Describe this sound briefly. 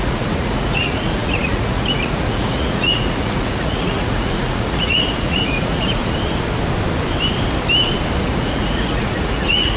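Outdoor evening ambience.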